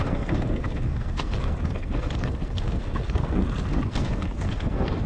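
Mountain bike tyres rolling over a loose-stone trail, with a continuous crunching rumble and many quick clicks and knocks of stones and the bike, mixed with wind rumble on the microphone.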